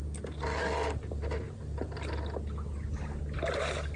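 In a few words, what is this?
trolling motor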